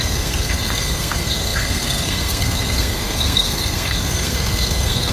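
Night-time rainforest insect chorus: a steady high-pitched drone with short chirps repeating every second or so.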